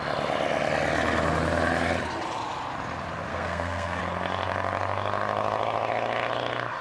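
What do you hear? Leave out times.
Truck horns sounding: a few short toots.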